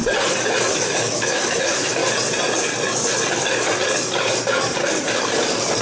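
A wire whisk beating a mixture by hand in a stainless steel mixing bowl: a steady, rapid scraping and clinking of metal on metal.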